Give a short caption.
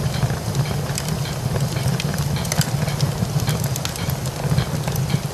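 Wood fire burning: a steady low rumble with irregular sharp crackles and pops.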